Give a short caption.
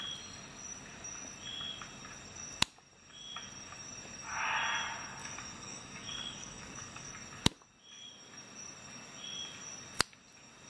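Green paracord being cut with the small spring-loaded scissors of a Leatherman Wave+ multi-tool.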